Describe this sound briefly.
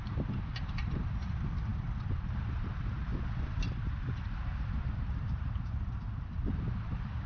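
Wind rumbling steadily on the microphone, with scattered sharp knocks and clinks from a pair of heavy horses standing in harness at a plough.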